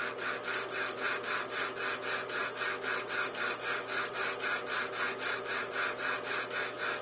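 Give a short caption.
Small metal lathe running with the steel end mill holder turning in its spindle, taking a light cleanup pass along the holder.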